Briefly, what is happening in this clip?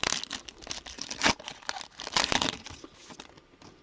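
Foil trading-card pack wrapper being torn open and handled.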